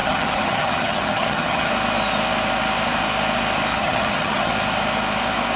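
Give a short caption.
Goodman outdoor condensing unit running steadily, its compressor and condenser fan giving a constant hum with several steady tones.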